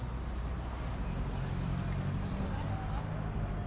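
Road traffic on a city street: vehicle engines running past in a steady low rumble, with people's voices close by.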